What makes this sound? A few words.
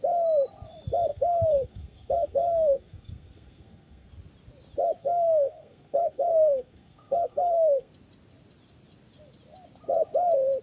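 dove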